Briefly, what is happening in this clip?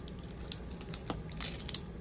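A small plastic toy egg and its wrapping handled and picked open by hand: scattered light clicks, crinkling and short tearing sounds, over a low steady hum.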